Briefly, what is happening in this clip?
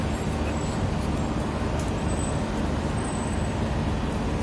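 Steady low hum and whir of a crowded prayer hall's many electric ceiling and wall fans, with faint scattered ticks and rustles from the standing congregation.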